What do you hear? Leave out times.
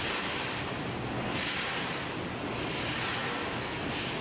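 Vertical form-fill-seal packaging machine running on the factory floor: a steady loud din.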